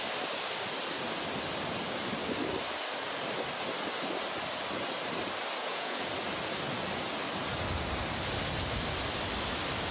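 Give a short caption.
Steady rushing of fast-flowing stream water at a water crossing on a mountain track.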